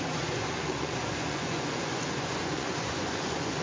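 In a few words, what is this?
boat engine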